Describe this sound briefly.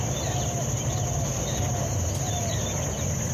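Steady high-pitched trilling of insects in a field crop.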